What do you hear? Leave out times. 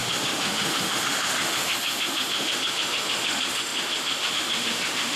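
American Flyer S-gauge model trains running on tinplate track: a steady mechanical whirr and rattle of motors and wheels with a fast, even pulsing hiss, swelling a few times as a train passes close.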